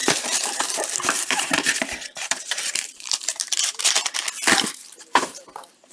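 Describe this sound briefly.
Clear plastic wrapping on trading-card boxes crinkling and tearing as it is pulled off by hand.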